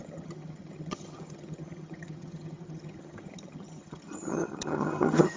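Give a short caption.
A baitcasting rod and reel worked with a topwater lure.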